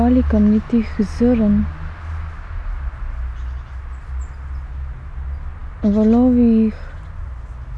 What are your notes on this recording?
6. julij 2013, oblačno jutro sobote, odtenki hladne modrine, kriči lastovic kričijo ... prihajajočo melanholijo, molk se je prepognil v molčanje, 8. julija 2013, na obali kamnitih zrn, valovi jih s penastimi vršički nežno prestavljajo, zrnca peska, trenutki, živeti, dno skodelice, prosojno, tik ob ustih, 5. julij 2013, klepet v daljavi, sonce pod vrhnjim lokom okna, muhice in svetleči prahci, šumenje drevesnih vej, kričijo vse naokrog, v krogih, ti stojiš pod drevesom, veter mu šelesti liste, tihota časa je neopazna, reading fragments of poems